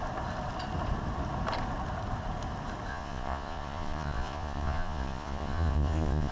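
Wind buffeting the microphone of a handlebar-mounted GoPro on a moving electric bicycle, a steady low rumble that swells near the end, with a few faint clicks as the bike rolls over cracked asphalt.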